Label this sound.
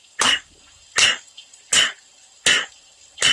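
hand clap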